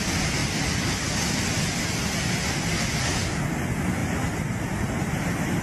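Muddy flash-flood torrent rushing past, a loud steady noise of churning water. The upper hiss thins abruptly about three seconds in.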